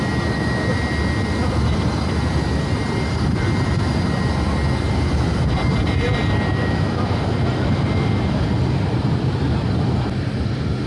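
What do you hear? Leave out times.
Steady droning hum of an electric multiple-unit train standing at the platform, with a faint steady high whine over it.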